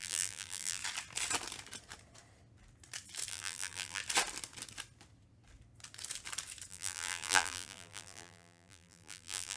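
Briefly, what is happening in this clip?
Foil trading-card packs of 2021 Topps Stadium Club Chrome baseball torn open and crinkled by hand, one pack after another.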